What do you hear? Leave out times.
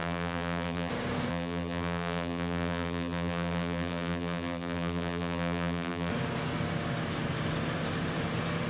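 John Deere self-propelled forage harvester running under load while chopping standing maize: a steady heavy engine drone with several steady hum tones over a broad rushing noise.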